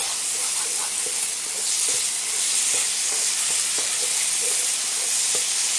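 Mutton chukka with small onions sizzling in a pan as a wooden spatula stirs and scrapes it: a steady frying hiss with many short, repeated scraping strokes. The dish is in its final dry-frying stage, nearly done.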